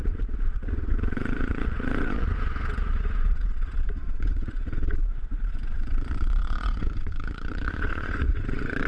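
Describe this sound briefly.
Vintage enduro dirt bike's engine running hard, its pitch rising and falling again and again as the rider revs through the gears along a rough trail, heard from a camera mounted on the bike. The bike clatters over the bumps.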